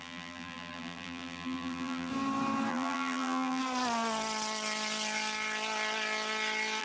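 A Škoda 110 R coupé race car's engine running hard at high revs as it passes. It grows louder, then its pitch drops about three and a half seconds in as the car goes by, and it holds steady as the car pulls away up the hill.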